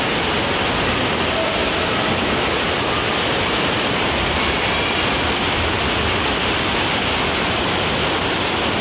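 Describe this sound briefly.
Steady rushing of water flowing down the bowl water slide and splashing around its central funnel, a loud even noise that holds without a break.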